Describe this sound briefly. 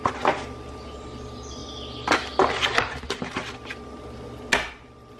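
Kitchen cooking sounds: a nonstick frying pan being handled on a glass-top electric stove, with eggs cracked into it, making a string of sharp clicks and knocks of pan and utensils over a steady faint hum.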